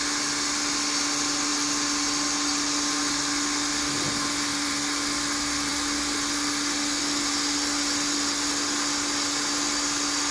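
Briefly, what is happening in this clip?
Cordless drill running steadily at one constant speed, turning a small hydraulic gear pump that pushes a 2-inch cylinder to tip up the cart's dump bed.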